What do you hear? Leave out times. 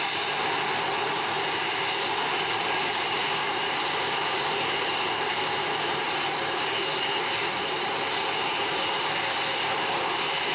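Boeing 777's jet engines at climb power as the airliner departs: a steady, loud roar with faint steady whining tones in it.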